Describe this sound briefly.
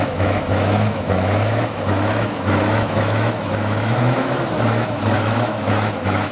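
Military six-wheel-drive cargo truck's engine running hard under load as the truck climbs a muddy trail: a steady low drone with a fast, even pulsing from the exhaust.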